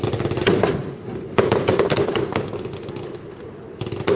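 Fireworks going off in quick succession: dense crackling and popping from bursting shells, with loud salvos about half a second in, about one and a half seconds in, and again near the end.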